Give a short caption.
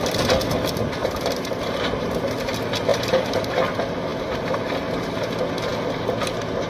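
A heavy machine's engine running steadily while it breaks up wood.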